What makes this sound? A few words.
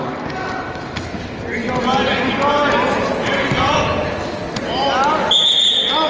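whistle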